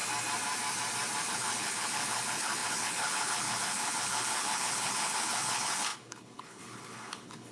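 Small Lego electric motor and plastic gears whirring steadily as they turn a Lego train turntable, cutting off suddenly about five and a half seconds in; a few faint clicks follow.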